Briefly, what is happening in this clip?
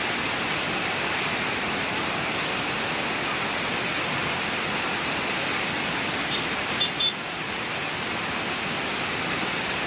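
A river in full flood, fast muddy water rushing and churning in a steady, loud roar.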